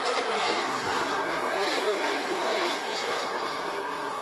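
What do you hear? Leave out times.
Citilink Airbus A320 jet airliner on landing approach passing overhead.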